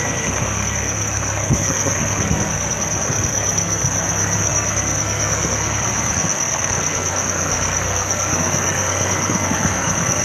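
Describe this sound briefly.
Escorts backhoe loader's diesel engine running as it works its loader bucket, under a loud continuous high-pitched whine.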